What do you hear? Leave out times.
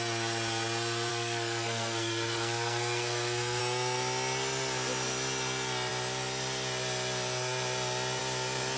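Gas-powered ice auger running hard as it bores through lake ice, its engine note sagging briefly a couple of times under load.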